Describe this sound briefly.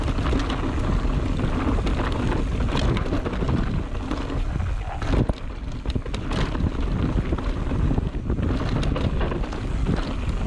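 Mountain bike riding fast down a rocky dirt trail: constant wind buffeting the microphone over the rumble of tyres on dirt and rock, with many short knocks and rattles from the bike hitting bumps.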